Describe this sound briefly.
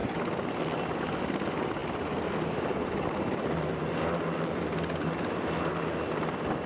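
Navy Seahawk-type helicopter's rotor and turbine noise, a steady heavy whir, changing abruptly several times as the footage cuts between shots.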